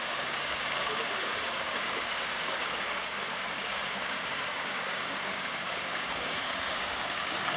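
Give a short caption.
Artificial sheet waterfall pouring from a wall into a swimming pool: a steady splashing hiss of falling water, with a faint low hum underneath.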